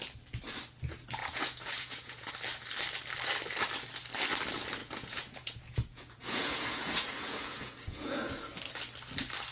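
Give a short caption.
Clear plastic shrink wrap being torn off and crumpled from boxes of trading cards, crinkling continuously with scattered sharp crackles and a few knocks as the boxes are handled. A faint steady hum runs underneath.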